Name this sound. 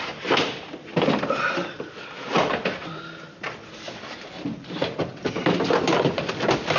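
knocking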